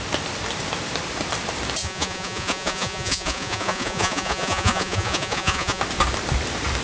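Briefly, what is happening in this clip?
Steady rain falling on the tent, a continuous hiss, with scattered sharp clicks and knocks from a folding camp table and plastic tub being handled.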